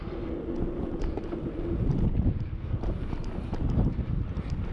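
Wind buffeting the microphone over the steady rumble of mountain bike tyres rolling on a rough concrete track, with scattered light clicks.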